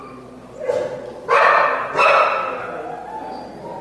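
A dog barking: a short softer bark about a second in, then two loud barks about two-thirds of a second apart, each echoing in the room.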